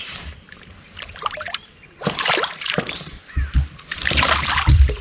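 A hooked tabarana thrashing and splashing at the water's surface beside a kayak as it is reeled in. Several splashes come from about two seconds in, mixed with low thumps toward the end.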